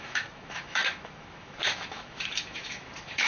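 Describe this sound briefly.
A printed paper sheet being handled and unfolded: a series of short crackles and rustles with pauses between.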